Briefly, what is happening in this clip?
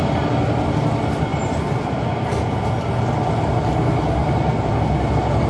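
Caterpillar C-9 ACERT inline-six diesel of a Neoplan AN459 articulated bus running steadily, heard from on board the bus.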